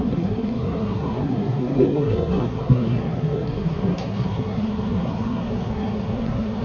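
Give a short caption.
Kawasaki Heavy Industries C151 train's GTO-VVVF inverter and traction motors whining as the train accelerates. Several tones climb slowly in pitch throughout, over a steady low hum and the rumble of the wheels, heard from inside the carriage.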